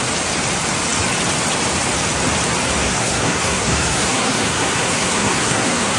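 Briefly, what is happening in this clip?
Heavy rain pouring steadily onto the ground and puddles: a dense, even hiss that does not let up.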